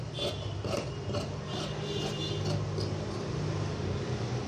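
Tailoring scissors cutting through cotton lining fabric in several short snips, over a steady low hum.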